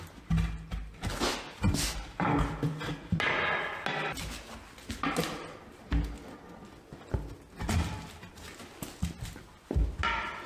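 Steel tire irons knocking and scraping against a steel truck wheel rim while a truck tire is pried off by hand: irregular metallic clanks about once a second, some of them ringing.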